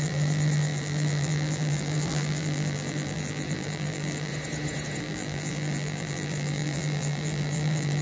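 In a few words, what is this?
hum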